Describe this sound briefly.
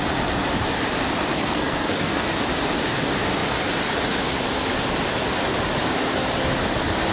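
Loud, steady rushing roar of a waterfall, an even wash of falling water without gusts, cutting in and out abruptly.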